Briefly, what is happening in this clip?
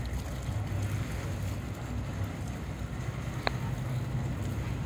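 Steady low engine rumble.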